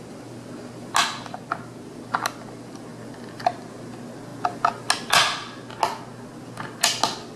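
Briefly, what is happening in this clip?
Hand-worked fuel control lever and switch mechanism of a homemade model jet engine's control panel, clicking as the lever is moved back and forth.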